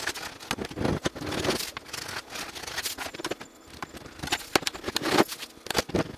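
Metal painter's multi-tool knocking and scraping on a laminate countertop at a seam: a run of irregular clicks and taps mixed with short scrapes.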